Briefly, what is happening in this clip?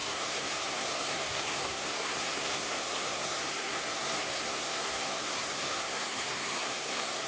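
Small waterfall cascading over mossy rocks into a shallow stream: a steady rush of falling water.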